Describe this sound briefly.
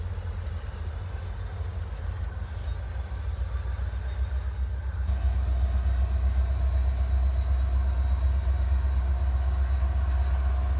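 Norfolk Southern freight train passing close by.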